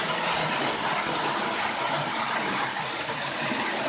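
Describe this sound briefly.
Marx William Crooks O-gauge toy train running on three-rail tinplate track: a steady mechanical whir and rattle of the locomotive's motor and gearing and the wheels on the track.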